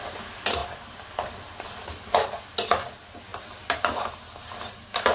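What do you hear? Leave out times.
Steel ladle scraping and clanking against a steel cooking pot as pork spare ribs are stirred and turned, in two runs of quick strokes with a pause between, over a steady hiss.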